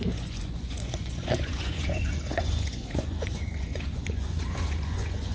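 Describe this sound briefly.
A few short, isolated sounds from a mother macaque and her infant.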